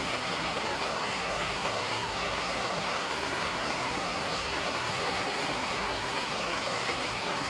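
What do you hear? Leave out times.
Steady rushing water, an even, unbroken roar like a stream or waterfall.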